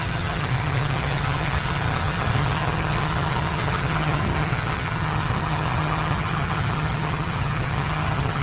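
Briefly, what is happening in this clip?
Diesel tractor engines running.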